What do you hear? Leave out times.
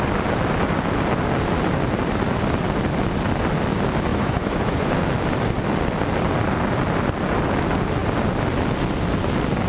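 Light aircraft's propeller engine running steadily in level flight, mixed with heavy wind rushing over the microphone.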